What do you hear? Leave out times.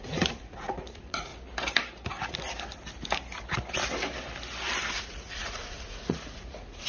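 Scissors snipping through the tape on a cardboard shipping box and the cardboard flaps being pulled open, with many sharp clicks and taps.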